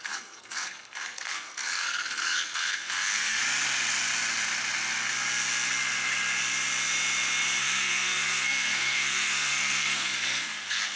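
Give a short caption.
Paramotor engine being pull-started: several short cranking pulls.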